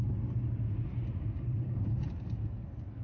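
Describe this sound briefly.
Car driving at road speed, heard from inside: a steady low rumble of tyres and engine, with a few faint knocks from bumps in the road surface.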